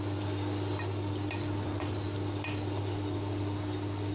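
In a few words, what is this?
stirring spoon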